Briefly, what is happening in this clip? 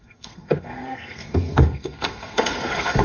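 Door of a wooden toy play kitchen's fridge being swung open and knocked shut.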